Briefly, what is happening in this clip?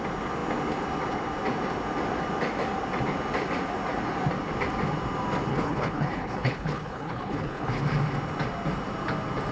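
An R32 subway train running at speed on elevated track, heard from inside the front car: a steady rumble of wheels and motors with irregular clicks and clacks as the wheels cross rail joints.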